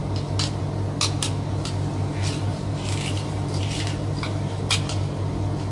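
Scattered light clicks and scrapes, about nine in all, of wires and a plastic switch plate being handled as the wires are fitted into a wall switchboard's terminals. A steady low hum runs underneath.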